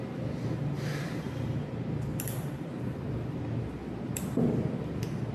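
Metal surgical instruments, a needle holder and thumb forceps, clicking a few times as they are handled during suturing, over a steady low room hum. The loudest click, about four and a half seconds in, rings briefly.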